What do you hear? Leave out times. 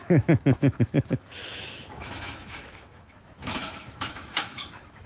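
Siberian huskies vocalizing: after a short two-part call, a quick run of about eight yelps, each falling in pitch. Scuffling and scattered knocks from the dogs moving about follow.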